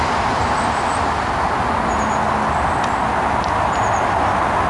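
Steady noise of a steam-hauled train running away into the distance, with a few brief high bird chirps over it.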